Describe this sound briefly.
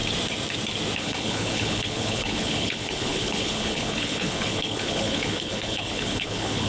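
Burger patties sizzling on a steel flat-top griddle, with frequent sharp crackles throughout, while a spoon stirs sauce in a small steel bowl on the griddle.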